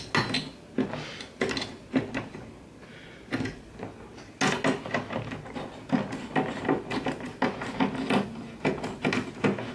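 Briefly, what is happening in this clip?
Irregular clicks, taps and light clatter of a screwdriver and fingers on an AMD Wraith Stealth CPU cooler and the motherboard as the cooler is unscrewed and lifted off.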